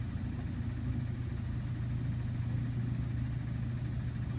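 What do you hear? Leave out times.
Steady low hum from a running machine, unchanging throughout.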